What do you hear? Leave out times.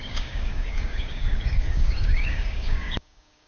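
Wind rumbling on the microphone under many short chirps and whistles of birds calling.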